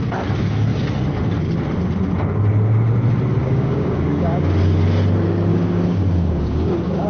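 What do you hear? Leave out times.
Motorcycle engine running under way with a steady low hum.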